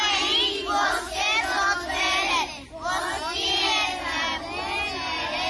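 A group of children singing together, with a short break about three seconds in.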